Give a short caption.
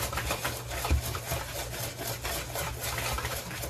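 A utensil stirring a dry mix of flour and spices in a bowl.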